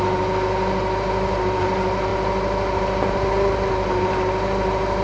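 Forklift engine running steadily with a constant whine as the forks lower a load.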